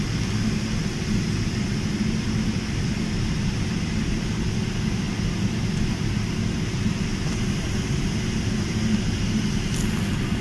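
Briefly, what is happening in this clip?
Airliner cabin noise on the ground: the jet engines' steady low rumble heard through the fuselage from a window seat over the wing.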